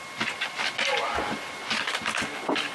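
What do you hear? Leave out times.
Crumpled paper ball crackling and skittering as a kitten bats, grabs and bites at it on carpet: an irregular run of light clicks and rustles.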